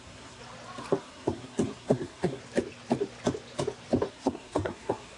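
Stiff wooden-handled brush scrubbing mud off a raw sea anemone on a wet surface, in quick short strokes about three a second, starting about half a second in.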